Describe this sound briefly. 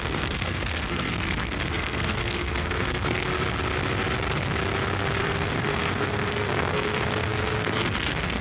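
Honda CBR250RR's parallel-twin engine pulling hard at speed in fourth gear.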